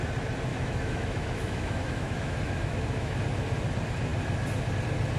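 Diesel locomotive engine running steadily: a low, even rumble.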